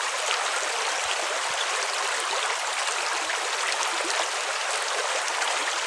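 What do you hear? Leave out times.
Shallow babbling brook running over a stony, pebbly bed: a steady, even rush of water.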